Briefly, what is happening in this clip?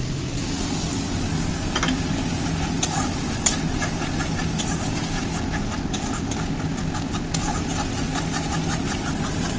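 A metal spatula stirs and scrapes thick chicken masala frying in a steel kadai. The masala sizzles, and the spatula knocks against the pan in many short clicks, over a steady low hum.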